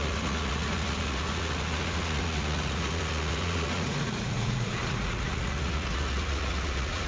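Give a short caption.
Truck's diesel engine droning steadily with road noise, heard from inside the cab while driving.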